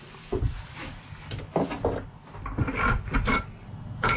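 Tools being handled and set down on a work surface: scattered light knocks with some rubbing and scraping.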